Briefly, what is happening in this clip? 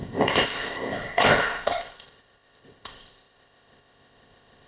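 Small hard objects being handled and set down: a few separate sharp knocks and clinks.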